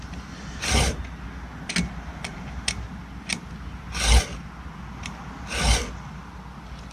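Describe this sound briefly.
STIHL 2-in-1 chain sharpener rasping across a saw chain's cutter. Its round file sharpens the tooth while its flat file takes down the depth gauge in the same stroke.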